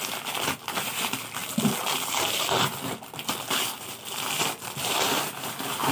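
Clear plastic shrink-wrap crinkling and rustling as it is cut with scissors and pulled off a box, with scattered sharp crackles.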